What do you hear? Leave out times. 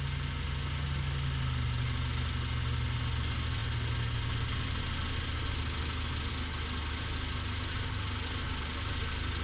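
Cabin sound of an LDV G10 van's turbocharged petrol engine on the move: a steady low drone with a thin, high whistle running over it, the noise the owner finds annoying.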